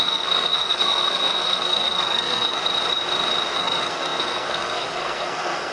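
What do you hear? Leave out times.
Kearney & Trecker 3H horizontal milling machine feeding a gear-tooth cutter dry through a cast iron gear blank.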